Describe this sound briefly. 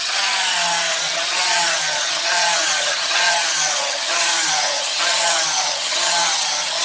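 Handheld angle grinder running, its disc grinding a steel knife blade and throwing sparks. The motor's whine dips and recovers over and over as the disc is pressed into the steel and eased off.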